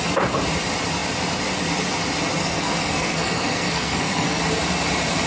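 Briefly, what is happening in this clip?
Homemade circular sawmill running.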